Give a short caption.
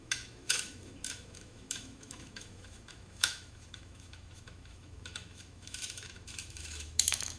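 Screwdriver clicking and scraping as the screws holding the power cord in an electric hot water pot's base are backed out, with small parts handled in short, irregular clicks.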